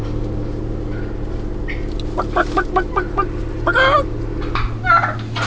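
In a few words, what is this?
chicken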